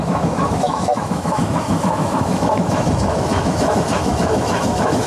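JNR Class 8620 steam locomotive No. 58654 running past with its coaches, wheels clattering over the rail joints.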